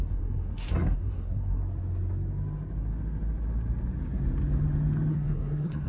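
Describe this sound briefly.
Toyota Fortuner SUV's engine pulling the car through deep loose soil.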